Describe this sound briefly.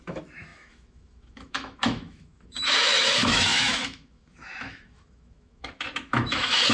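DeWalt cordless drill-driver backing screws out of a wooden display case panel.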